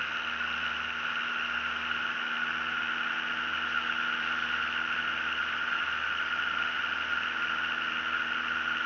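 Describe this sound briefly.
The Lycoming O-290 four-cylinder engine and metal McCauley propeller of a homebuilt light aircraft, heard from outside under the wing. It runs low and steady while taxiing.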